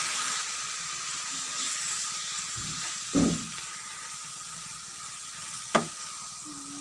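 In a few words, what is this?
frying pan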